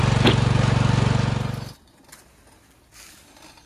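Riding lawn mower engine running loudly and steadily, then stopping about two seconds in; after that only faint outdoor background.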